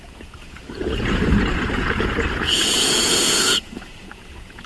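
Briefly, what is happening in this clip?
Scuba diver breathing through a regulator underwater.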